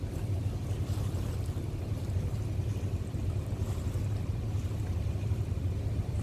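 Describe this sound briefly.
Steady low rumble of boat engines on the river under wind buffeting the microphone.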